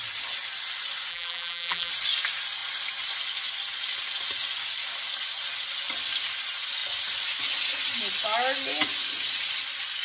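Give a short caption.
Ribeye steaks searing in butter with garlic and rosemary in a frying pan, sizzling steadily.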